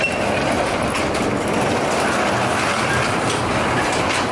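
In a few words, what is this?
truck, roll-up door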